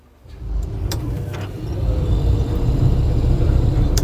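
Tour boat engine run up in reverse to brake for small craft ahead: a low rumble that starts about half a second in and grows louder, with a few sharp clicks.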